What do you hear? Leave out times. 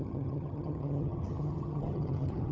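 Cummins ISL9 diesel engine of a New Flyer Xcelsior XD40 city bus idling.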